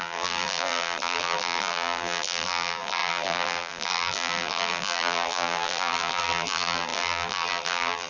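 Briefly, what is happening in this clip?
Pucks being shot with the elastic bands of a homemade wooden pucket board, with rapid, irregular clacking as they strike the board's wooden walls.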